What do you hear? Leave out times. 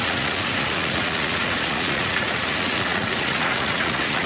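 Steady, dense rattle of river pebbles sliding down the barge hold's sloped steel floor and pouring through the unloading gap.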